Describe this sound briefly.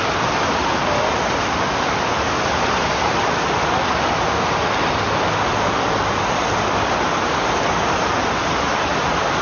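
Steady rushing hiss of fountain jets spraying up from a lake and splashing back onto the water, holding an even level throughout.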